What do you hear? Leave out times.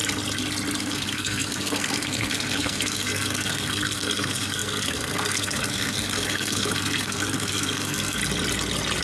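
Water pouring steadily into a turtle tank, splashing and gushing at the surface.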